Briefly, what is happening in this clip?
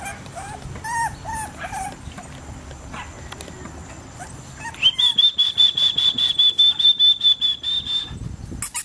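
English bulldog puppy giving a few short high whimpers.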